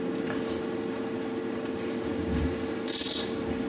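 Handling noise in a meeting room with a steady hum: a soft low thump about two and a half seconds in, then a short bright rustle just after three seconds, as presentation materials are set down on a table.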